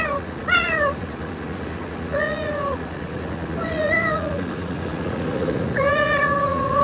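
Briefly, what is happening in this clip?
A cat meowing over and over.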